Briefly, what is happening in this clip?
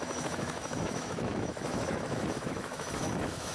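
Helicopter engine and rotor running steadily.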